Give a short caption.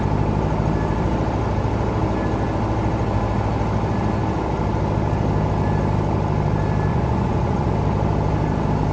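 Maule light aircraft's piston engine and propeller running steadily in the cabin.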